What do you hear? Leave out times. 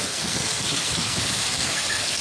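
Heavy downpour falling steadily.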